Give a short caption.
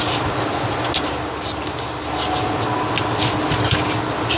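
Hands handling and turning the metal chassis of an Epson TM-U220PD receipt printer on cardboard: light rubbing and scattered clicks and knocks of metal parts.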